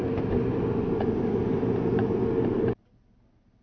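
Steady mechanical hum with a constant low whine and a few faint ticks, cutting off abruptly about three seconds in.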